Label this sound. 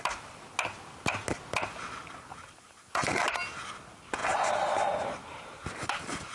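hammering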